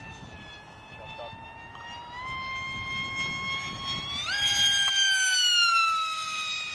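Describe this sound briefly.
ParkZone F-27Q Stryker's electric motor and pusher propeller whining as it flies.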